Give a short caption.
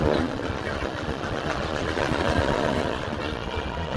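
Old steam road roller running, a steady mechanical rumble and rapid clatter from its engine and gear, with a few sharp clicks.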